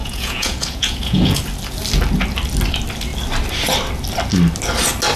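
Eating sounds: chewing and biting into pieces of grilled chicken thigh, with chopsticks clicking against a ceramic bowl in scattered short clicks.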